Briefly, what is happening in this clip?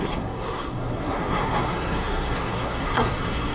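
A large kitchen knife cutting through a cooked pig's head on a metal tray.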